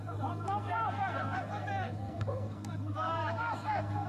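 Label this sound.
football kick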